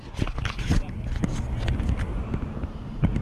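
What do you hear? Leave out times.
Handling noise on a handheld camera: fingers rubbing and knocking on the body near the microphone, with many sharp clicks and scrapes over a heavy low rumble.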